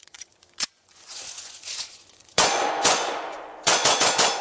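Glock 22 pistol firing .40 S&W rounds at steel targets: a single shot about halfway through, then a quick string of about six shots near the end. The steel plates clang and ring on after the hits.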